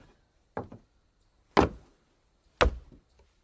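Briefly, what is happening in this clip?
Footsteps walking on a wooden floor.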